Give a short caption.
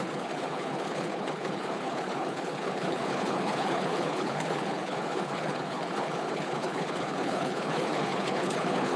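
Heavy storm rain pouring down, a steady dense hiss, with a couple of sharp ticks.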